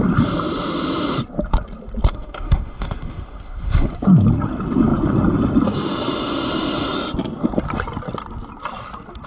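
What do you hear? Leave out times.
Scuba diver breathing through a regulator underwater.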